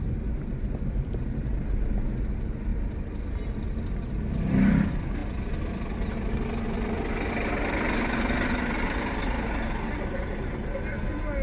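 Steady low engine and road rumble of a car driving slowly through street traffic, heard from inside the cabin, with a lorry passing close alongside. A short, louder sound comes about four and a half seconds in.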